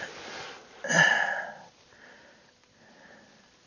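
A man's short sigh about a second in, then quiet breathing.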